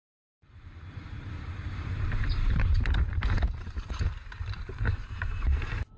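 A car crash heard from inside the vehicle: a low road-and-wind rumble builds, then several hard impacts and crunches come about two and a half seconds in, with a few more knocks later, before the sound cuts off abruptly.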